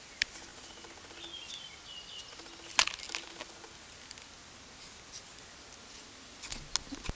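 Small objects handled on a wooden bench, making a few sharp clicks and knocks: one loud click about three seconds in and a cluster ending in a louder knock near the end, over a quiet background with a few faint bird chirps about two seconds in.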